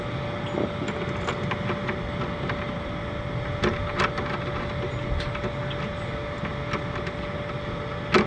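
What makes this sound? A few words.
door latch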